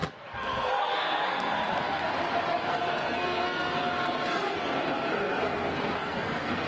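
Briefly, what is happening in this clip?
Sports hall crowd noise with voices and cheering, broken by several sharp smacks of a volleyball being hit.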